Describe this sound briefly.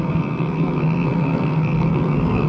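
Steady rush of wind over a handlebar-mounted camera's microphone, with the road bike's tyres rolling on asphalt, on a continuous ride.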